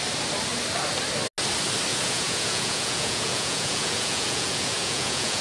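Shifen Waterfall's falling water making a steady, even rush. The sound cuts out for an instant about one and a half seconds in.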